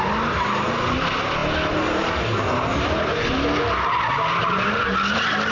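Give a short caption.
Fox-body Ford Mustang drifting.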